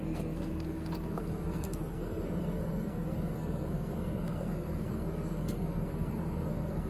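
Outdoor condenser unit of a Pioneer 12K ductless mini split running in cooling mode: a steady, quiet hum from its compressor and fan.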